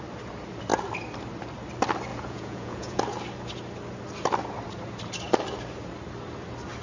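Tennis rally: racket strikes on the ball, a sharp pop about once a second, six in all, with a couple of short high squeaks between them.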